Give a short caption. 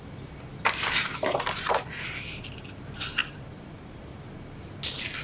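Cardstock sheets being picked up and laid down on a cutting mat: several short bursts of paper rustling and sliding, with quiet gaps between them.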